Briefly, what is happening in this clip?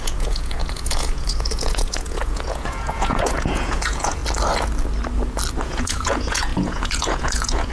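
Close-miked eating: a person biting into and chewing skewered meat-filled balls coated in chili sauce, with many irregular short, sharp mouth clicks and wet chewing sounds.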